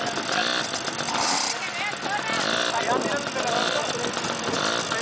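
Several small youth dirt bike engines running at a race start line, revved in short repeated blips, with people's voices over them.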